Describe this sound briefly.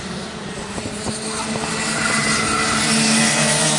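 Several racing karts' two-stroke engines running together as a pack passes through a bend, their overlapping tones shifting in pitch.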